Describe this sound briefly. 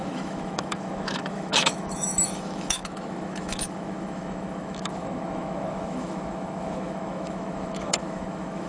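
Singer 201K electric sewing machine stitching through a thick webbing belt with a leather tab.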